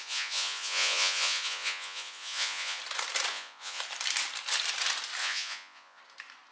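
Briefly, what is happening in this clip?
Plastic snack-cake wrappers crinkling and crackling as packaged cakes are opened and handled.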